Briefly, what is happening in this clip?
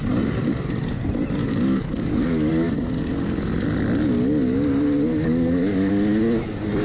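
Yamaha YZ250X two-stroke dirt bike engine revving hard, its pitch climbing again and again as the throttle is opened and the gears are run up, with wind on the microphone.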